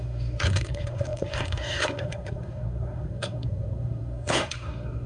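Benjamin Summit .177 break-barrel air rifle being test-fired: several sharp cracks and clicks, the loudest and sharpest about three-quarters of the way in.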